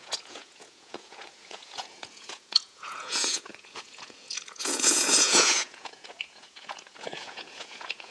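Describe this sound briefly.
Close-up eating sounds: crunching bites and chewing of crispy deep-fried tangsuyuk pork.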